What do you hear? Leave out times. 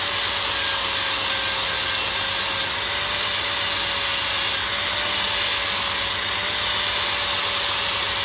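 Angle grinder running steadily.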